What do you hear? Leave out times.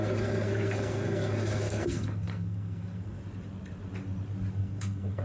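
Kitchen sounds.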